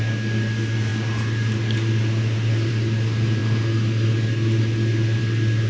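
Steady low machine hum with a faint, thin high whine, unchanging throughout.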